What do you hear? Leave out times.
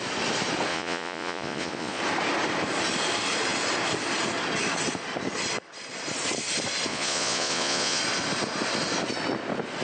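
Double-stack intermodal container train rolling past: continuous steel-wheel noise on the rails with repeated knocks.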